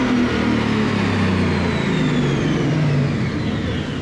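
Twin-turbocharged 2019 Ford Mustang GT's 5.0 Coyote V8 running loud on a chassis dyno around a pull, with a high whine that falls steadily in pitch, as the car winds down on the rollers.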